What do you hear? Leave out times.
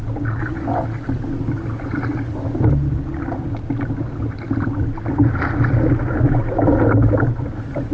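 Kayak being paddled: paddle blades dipping and splashing in the water, with a few sharp knocks.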